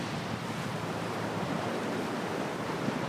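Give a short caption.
Wind on the microphone over a steady wash of surf.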